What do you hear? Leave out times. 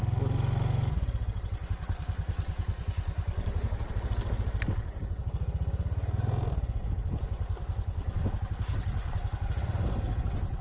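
Small motorcycle engine running while being ridden, its speed rising and falling.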